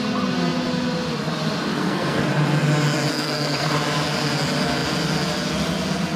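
A pack of 60cc two-stroke racing kart engines running at race speed, their high-pitched buzzes overlapping, a little louder about two and a half seconds in.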